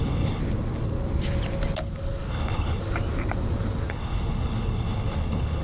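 Wind rumbling on the microphone over open water, with one sharp click about two seconds in and a few faint ticks after it.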